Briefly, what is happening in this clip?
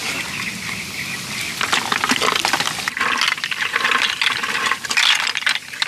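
Cooked snails poured from a tipped clay pot into a woven bamboo basket, the shells clattering and knocking in quick clusters of clicks as they are scraped out.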